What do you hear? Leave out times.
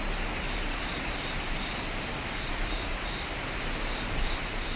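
Forest ambience.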